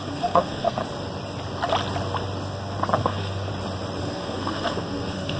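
Ducks giving a handful of short, faint quacks, scattered singly and in quick pairs over a low steady hiss.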